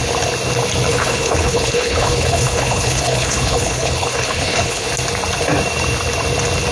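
Water boiling hard in a pot of whole crabs: a steady bubbling with many small pops.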